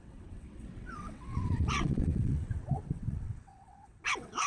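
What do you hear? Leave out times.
Italian Greyhound puppy yapping at a toy in play: short, high-pitched barks in quick runs of three or four, repeated again and again.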